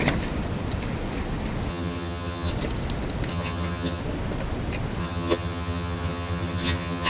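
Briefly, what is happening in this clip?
Cinereous vulture bathing in a shallow rock pool.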